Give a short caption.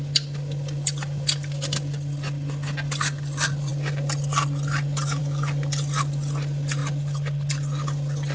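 Freezer frost crunching and crackling close to the microphone in a dense, rapid run of small crackles, over a steady low hum.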